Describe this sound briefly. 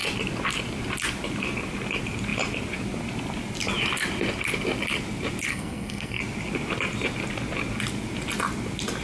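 Close-miked chewing of a mouthful of sushi roll.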